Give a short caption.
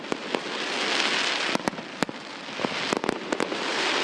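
Aerial fireworks display.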